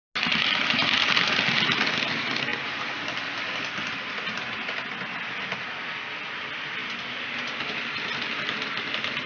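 Model train running along the track: a steady rolling rattle of wheels over rail joints. The sound cuts out for half a second right at the start.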